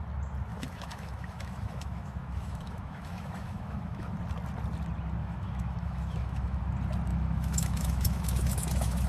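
A dog swimming and wading through shallow muddy water, the water sloshing and gurgling around it over a steady low rumble. About eight seconds in, as it stands and walks, there is a short run of sharper splashing.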